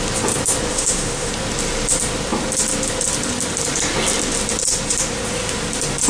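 Small hard fruit candies clicking lightly against each other as they are picked through in a palm: faint, irregular little ticks.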